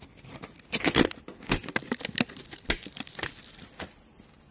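A wooden spoon stirring thick soup in a stainless steel pot: irregular knocks and scrapes for about three and a half seconds, then much quieter.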